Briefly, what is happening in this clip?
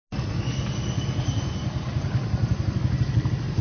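Steady low rumbling outdoor background noise with no distinct event.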